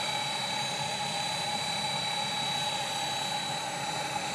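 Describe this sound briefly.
Align T-Rex 600 radio-controlled helicopter hovering low, its rotor and drivetrain giving a steady, even whine.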